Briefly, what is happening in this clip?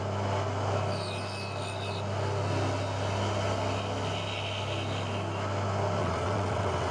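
Vertical milling machine running steadily.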